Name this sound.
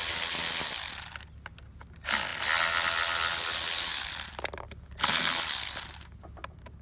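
cordless ratchet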